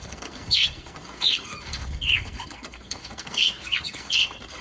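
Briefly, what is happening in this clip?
Flock of budgerigars chattering and chirping, a busy run of short, high calls.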